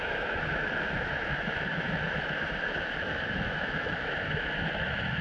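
Shallow river running fast over a stony bed, a steady rushing of water.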